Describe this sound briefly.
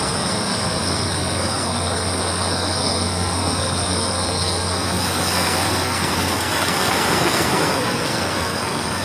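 Sea waves washing on the shore.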